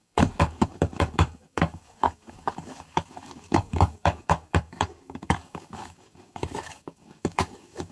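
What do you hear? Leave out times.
A spoon stirring a slime mixture of shaving foam and glue in a clear plastic tub, knocking and scraping against the plastic in quick runs of clicks with short pauses between.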